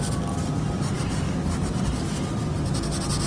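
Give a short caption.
Graphite pencil scratching and rubbing on sketchbook paper while shading a drawing, with a steady low hum underneath.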